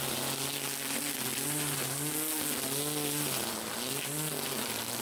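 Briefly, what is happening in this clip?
String trimmer (weed eater) running and cutting overgrown grass and weeds, its motor pitch rising and falling over and over as it is throttled and loaded.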